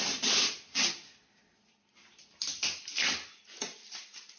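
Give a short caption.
Plastic stretch wrap on a cardboard mattress box being pulled and peeled away by hand, in several crinkly, ripping bursts of noise.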